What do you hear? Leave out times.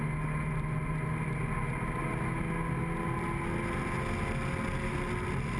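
Open-cockpit vintage sports racing car's engine running hard at speed, heard from the cockpit under heavy wind noise.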